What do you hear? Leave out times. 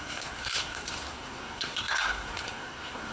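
Crisp skin of a fried pork hock crunching and crackling as a knife saws through it and hands break it apart, in irregular bursts of sharp cracks.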